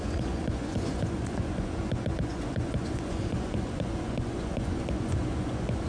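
Stylus tapping and clicking against a tablet screen during handwriting: faint, irregular clicks a few times a second over a faint steady hum.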